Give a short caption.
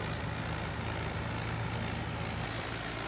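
Diesel engines of Mahindra 475 tractors running steadily as the loaded tractors drive along the road: an even, low engine hum that barely changes in pitch.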